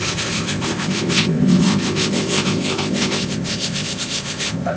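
Hand wet-sanding of burnt, rusty car body steel with sandpaper and soapy water: quick, even back-and-forth rubbing strokes, several a second, that stop shortly before the end.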